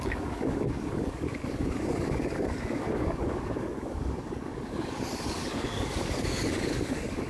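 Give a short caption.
Wind buffeting the microphone, a steady low rumble.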